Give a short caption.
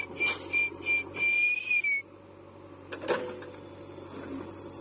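JCB 3DX backhoe loader's diesel engine running steadily. Over it comes a run of short, high whistle notes.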